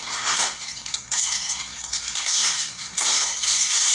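Cookie dough being stirred by hand in a bowl with a spoon: irregular scraping, crunching strokes that come faster and louder in the second half.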